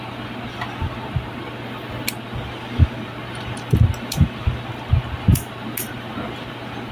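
Plastic parts of a Cosmo Dragon Beyblade Burst top clicking and knocking as they are handled and fitted together by hand: several sharp clicks among soft bumps, over a faint steady low hum.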